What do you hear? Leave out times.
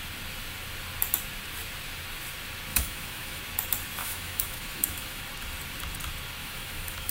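Scattered clicks of a computer mouse and keyboard as a document is edited, a few at a time with gaps between them, over a low steady hum.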